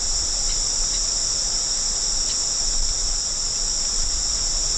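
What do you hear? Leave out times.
A steady, high-pitched chorus of insects chirring without a break, with an uneven low rumble underneath.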